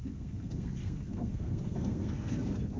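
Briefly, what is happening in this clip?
Steady low rumble of wind on the microphone and water moving around a small boat at sea, with scattered faint clicks.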